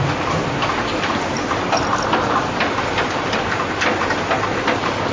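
Steady rain falling hard, with many sharp taps of drops hitting close by.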